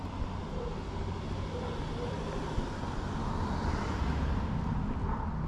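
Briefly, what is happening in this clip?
Street traffic: a steady low rumble of car engines and tyres.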